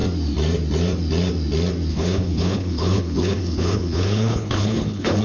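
Turbocharged Honda B-series engine in an EG Civic idling unevenly, with a regular pulse about four times a second. It is running not great and real rich.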